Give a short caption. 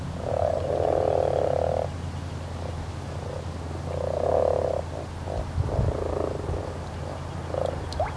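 European common frogs (Rana temporaria) croaking.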